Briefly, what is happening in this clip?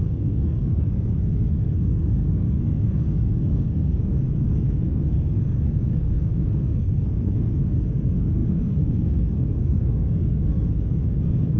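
Boeing 747 on its takeoff roll, heard inside the cabin: a loud, steady low rumble of the engines at takeoff power and the wheels running on the runway.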